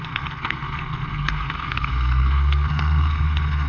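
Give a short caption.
Rain and road noise picked up by a rain-spattered camera moving along a wet street: a steady rushing.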